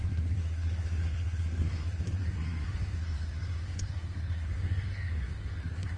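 Low, steady rumble of an Amtrak passenger train pulled by a single diesel locomotive as it sets off from the station and draws away, with a few faint clicks.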